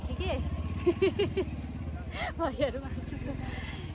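An engine running steadily at idle close by, with a low pulsing rumble that is strongest in the first two seconds. Voices talk over it.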